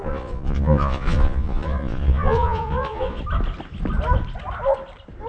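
Boar-hunting dogs baying: repeated drawn-out calls that waver in pitch, the longest about two seconds in, with short clicks and crunches mixed in.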